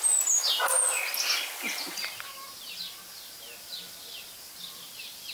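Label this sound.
dog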